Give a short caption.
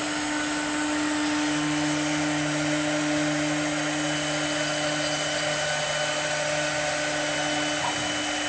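CNC wood lathe's milling spindle motor and toothed cutter disc spinning up and running with a steady hum while milling a wooden baluster. A lower drone comes and goes in three long stretches, with small clicks between them.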